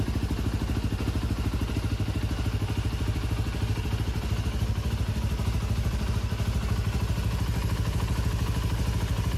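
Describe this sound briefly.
Yamaha WR250R's 250 cc single-cylinder four-stroke engine idling steadily, through a Power Box exhaust header and Yoshimura silencer.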